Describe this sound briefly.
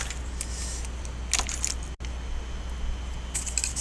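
Pens and markers being picked up and handled on a desk: a few light clicks and rattles of plastic pen bodies, over a steady low hum.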